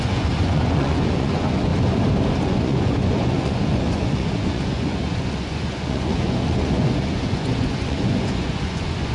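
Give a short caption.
Rolling thunder over steady heavy rain.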